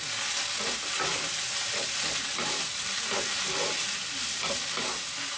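Vegetables sizzling as they stir-fry in a frying pan, with a wooden spatula scraping and knocking against the pan every half second to second as they are stirred.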